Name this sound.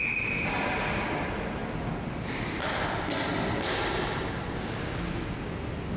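whistle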